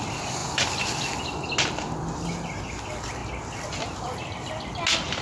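A few sharp clicks and knocks over a faint, steady outdoor background, with the two loudest close together near the end.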